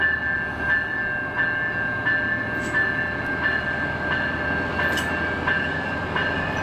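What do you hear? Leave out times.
Level-crossing warning bells ringing steadily while a VIA Rail Siemens Charger SC-42 diesel locomotive approaches.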